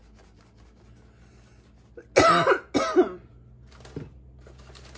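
A person coughing twice in quick succession, two short harsh coughs about half a second apart.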